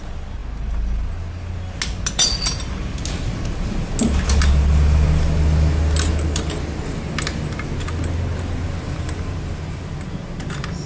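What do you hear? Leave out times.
Steel hand tools clinking and scraping as a socket bar and a clutch-holder tool are handled and fitted onto a Honda Activa's clutch bell.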